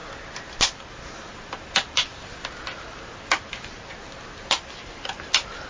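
Hugafon Guardian A1 polycarbonate and TPU phone case being pried apart at the sides: six sharp plastic clicks and snaps spread through a quiet stretch, the loudest about half a second in.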